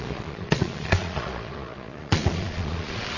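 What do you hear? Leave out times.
Aerial firework shells bursting overhead.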